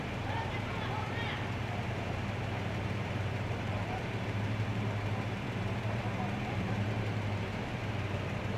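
Parked police car engine idling with a steady low hum, with faint voices in the background.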